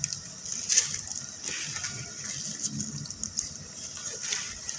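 Black plastic courier mailer bag crinkling and rustling in intermittent soft crackles as it is handled and turned over.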